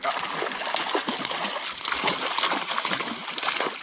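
Irregular splashing and spattering of creek water, starting about a quarter second in and dying down near the end.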